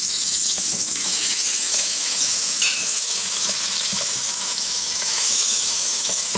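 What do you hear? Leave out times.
Leg of goat searing in hot olive oil in an Instant Pot's stainless steel inner pot on sauté: a steady sizzle.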